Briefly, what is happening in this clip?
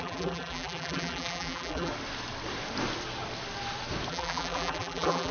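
Green laver (parae) pancake batter sizzling in hot oil in a nonstick frying pan as it is spread out with spoons.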